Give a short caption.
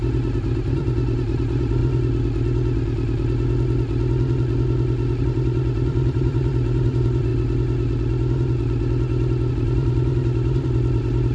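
Suzuki Impulse scooter's single-cylinder four-stroke engine idling steadily at an even speed.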